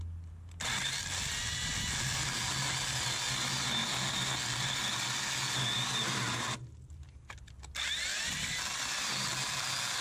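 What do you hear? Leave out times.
Sainlogic 21-volt mini cordless electric chainsaw with a 6-inch bar cutting through a wooden 4x4: a steady motor hum with the chain chewing through the wood.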